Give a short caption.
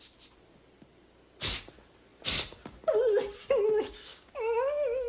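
A dog whimpering and whining in a string of short, wavering, pitched cries.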